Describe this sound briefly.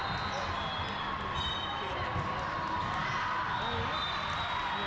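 Volleyball match in a gym: a steady din of many voices, with frequent thuds of balls being hit and bouncing on the court.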